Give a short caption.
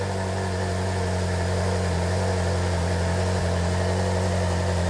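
Ferrari 458's 4.5-litre naturally aspirated V8 just after start-up.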